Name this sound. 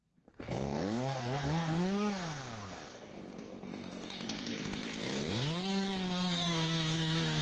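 chainsaw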